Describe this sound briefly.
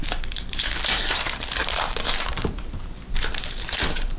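Trading-card pack wrappers crinkling and tearing open as packs are opened by hand, in repeated noisy bursts with short lulls.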